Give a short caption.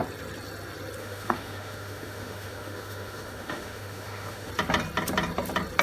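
Wooden spoon stirring wet spinach and bulgur in a granite-coated pot, with a few separate knocks of the spoon on the pot.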